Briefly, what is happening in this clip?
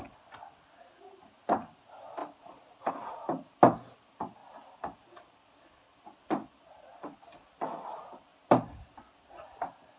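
Irregular knocks and thumps of hands, feet and body on wooden decking during push-ups and squat jumps, with bursts of a man's hard breathing in between.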